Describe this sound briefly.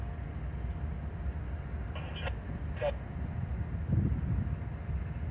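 Norfolk Southern diesel locomotive running with a steady low rumble. Several short bursts of thin, narrow-band voice break in over it.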